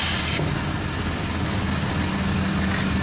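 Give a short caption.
Band saw running steadily, a constant hum with its blade cutting through a whole salmon as it is fed lengthwise into it.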